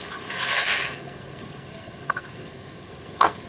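Two short hissing blasts while brake parts are being cleaned, then a light click and one sharp metallic clink near the end.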